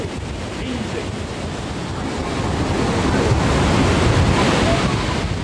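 Tsunami surge rushing ashore: a dense noise of churning, crashing water with wind buffeting the microphone, swelling to its loudest about three and a half seconds in and falling away near the end.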